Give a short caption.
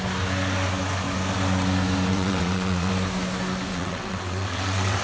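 Gas walk-behind lawn mower's small engine running steadily under its own power as it is pushed along, its note waxing and waning slightly.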